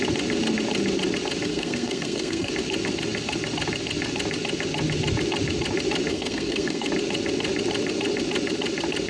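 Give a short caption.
Stuart Models 5A single-cylinder model steam engine running on live steam.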